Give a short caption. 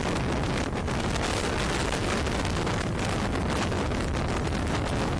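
Storm-force wind blasting straight onto the microphone: loud, steady wind noise with a deep rumble.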